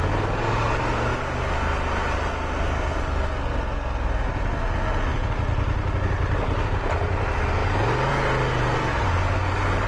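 BMW F 850 GS parallel-twin engine running at low road speed, with a steady rush of wind and road noise over it. About eight seconds in, the engine pitch briefly rises and falls.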